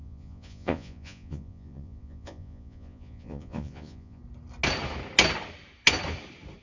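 Knocks of a hand tool striking the steel control arm and its offset polyurethane bushing: a few faint clicks, then a scraping burst about four and a half seconds in and three loud, sharp strikes about a second apart near the end.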